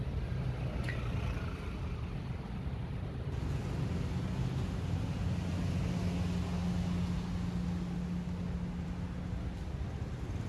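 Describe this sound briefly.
Street traffic dominated by motor scooters and motorcycles running and passing: a steady low engine rumble.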